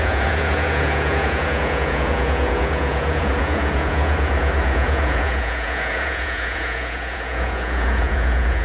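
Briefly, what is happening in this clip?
KiHa 40 diesel railcar pulling away from a station, its diesel engine running under load as it accelerates, a low steady drone that grows louder, with the rattle and rumble of the cars rolling past.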